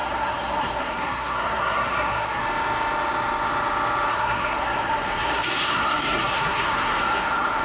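1983 Shigiya-Okamoto GUA-32-60 universal cylindrical grinder running, a steady machine hum with several steady whining tones. A short hissing burst comes a little past halfway, with a smaller one just after.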